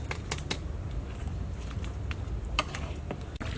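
Metal ladle stirring bamboo shoot and pork pieces in a large metal pot, with scattered sharp clinks and scrapes of the ladle against the pot.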